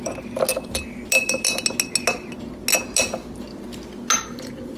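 Glass jar clinking and tapping as red glitter is shaken and tapped into it from its small container: a run of quick clinks from about a second in, and one louder sharp clink near the end.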